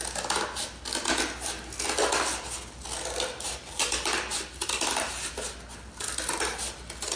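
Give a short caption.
Scissors cutting through cardboard in short, irregular snips, the blades opened wide and chopping.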